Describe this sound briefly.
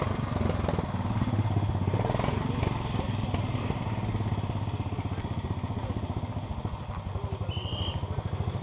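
Classic trials motorcycles running, idling and blipping as riders work through a rocky section.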